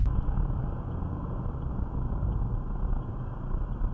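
Steady car engine and road noise from a dashcam recording, muffled and heavy in the bass. It begins with a sharp knock at the very start.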